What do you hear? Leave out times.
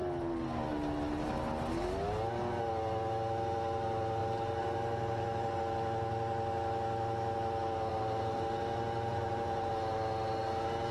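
John Deere self-propelled forage harvester running with a loud, steady machine whine.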